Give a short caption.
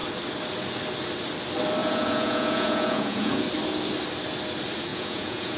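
Pinnacle QV-137 vertical machining center rigid-tapping 4140 steel with a 5/8-11 high-speed steel tap at 250 RPM in low gear, under a steady hiss of flood coolant spraying.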